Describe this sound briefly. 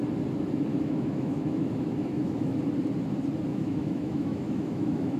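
Steady cabin noise of an Airbus A320 descending to land, heard inside the cabin at a window seat over the wing: engine and airflow noise, a constant low-pitched rush that does not change.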